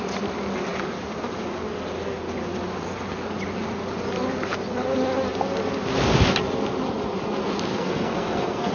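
Honeybees humming steadily around a comb frame lifted from an open hive, with a brief louder rush of noise about six seconds in.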